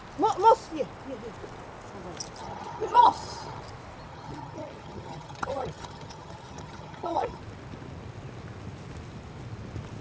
Saint John's Castlerigg and Wythburn, Cumbria, UK - Herdwicks galloping
This is the sound of Pam Hall's Herdwick flock galloping through an open gate. The Herdwick is a hardy breed of sheep with sturdy legs and a strong, characterful fleece. Herdwicks are great jumpers and are difficult to secure within a field; they are the very colour of the stones and rocks and becks and grey skies that comprise the Cumbrian landscape. Herdwicks also have an incredible feeling for their home. Raised often on common lands, they are described by farmers as being "hefted" to their hill. What this means is that they never forget the place where they grew up as a lamb, and as an adult sheep, they have a powerful instinct to return there. In interviewing Cumbrian farmers, I heard many stories of Herdwick sheep that died in the process of trying to return home. There is something very strong and determined about this breed of Lakeland sheep, and I fancy you can hear it in the thundering sound of their hooves as they move in a herd through an open gate, together.